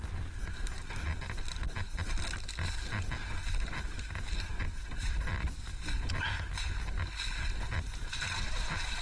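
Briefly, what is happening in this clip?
Engine of an IRBIS Mukhtar motorized tow unit running steadily, with frequent rattles and knocks as it jolts over rough, tussocky ground.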